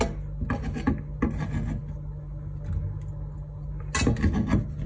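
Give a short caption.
Chopped garlic being gathered by hand and scraped off a wooden cutting board with a kitchen knife into a stainless steel bowl: scattered rubbing, scraping and light knocks of the blade and fingers on the board.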